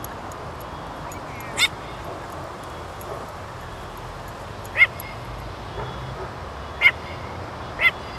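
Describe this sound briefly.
Small dachshund barking.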